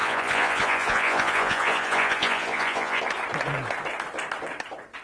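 Audience applauding, a dense spread of hand claps that dies away about five seconds in.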